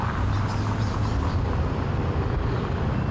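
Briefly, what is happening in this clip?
Diesel locomotive's engine rumbling low as it creeps forward pulling covered hopper cars.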